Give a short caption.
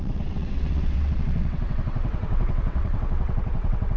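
Suzuki Burgman AN400 maxi-scooter riding at town speed: its single-cylinder four-stroke engine runs steadily under a low rumble of wind buffeting the microphone.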